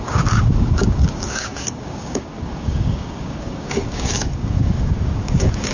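Kitchen knife slicing crisp green bell pepper on a wooden cutting board: quick crunchy cuts in irregular clusters, with a sharp knock of the blade on the board about two seconds in.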